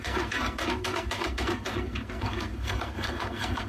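Hand whisk beating Yorkshire pudding batter in a plastic jug: rapid, regular clicking taps of the whisk against the jug, several a second, growing fainter and sparser in the second half as the batter turns smooth.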